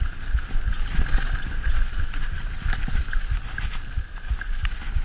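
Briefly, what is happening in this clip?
Mountain bike descending a rough dirt trail at speed: tyres on loose dirt, the chain and frame rattling, and frequent sharp knocks as the bike hits bumps, over a constant low rumble.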